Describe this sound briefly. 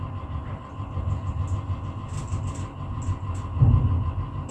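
Passenger lift in operation.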